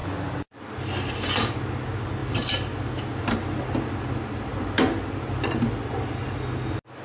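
A few light, sharp clinks of kitchen utensils and dishes being handled, over a steady low hum. The sound cuts out completely for a moment about half a second in and again near the end.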